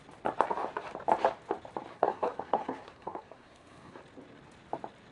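A quick run of soft thumps and scuffs for about three seconds, then two more near the end: a Bengal kitten's paws pouncing and scrabbling on carpet as it chases a feather wand toy.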